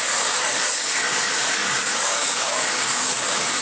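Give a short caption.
Spray-welding torch flame hissing steadily as it plays over a cast-iron Ford FE 390 cylinder head during cast-iron spray welding.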